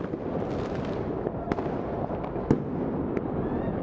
Berlin: Vermessungspunkt Maybachufer / Bürknerstraße - Klangvermessung Kreuzkölln ::: 01.01.2013 ::: 00:07